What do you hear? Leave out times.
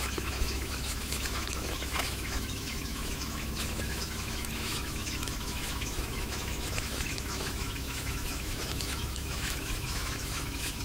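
Wooden knitting needles working fluffy yarn: faint, irregular light ticks and clicks as stitches are knitted, over a low steady hum.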